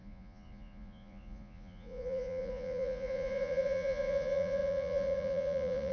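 Steam locomotive 01 1104 sounding one long, steady whistle blast that starts about two seconds in, as the approaching train comes into view.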